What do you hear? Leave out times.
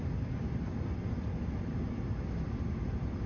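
Steady cabin noise of a Boeing 787-9 on final approach: a low, even rumble of airflow and the GEnx-1B engines, heard from inside the cabin.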